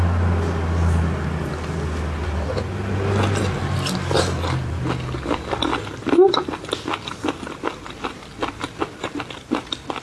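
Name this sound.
chewing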